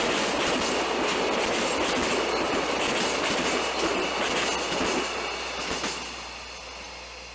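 Freight train of container wagons rolling past, wheels clacking over the rail joints. The sound fades away about six seconds in as the last wagon clears.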